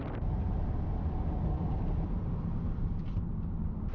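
Car driving, a steady low engine and road rumble.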